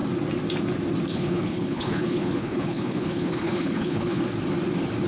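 Potato-and-onion pakoras deep-frying in hot oil: a steady sizzle and bubbling with scattered small pops and crackles.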